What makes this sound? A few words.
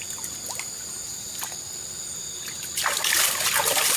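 water splashing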